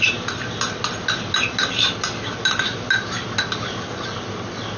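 Quick metallic clinks of kitchenware, about four a second for the first three and a half seconds, each with a short ring, as beaten curd is knocked out of its cup into a metal cooking pan.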